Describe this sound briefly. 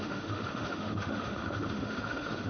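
A small engine runs steadily at an even speed, a constant hum over a low rumble that swells slightly a few times.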